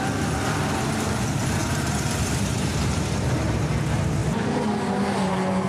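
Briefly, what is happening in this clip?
Car engines running loud.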